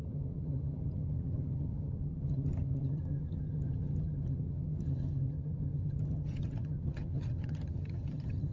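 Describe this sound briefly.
Car cabin noise while driving.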